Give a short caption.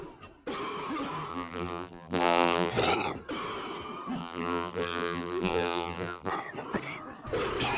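A person coughing and spluttering loudly and repeatedly. The stretches break off and restart abruptly, as if cut together.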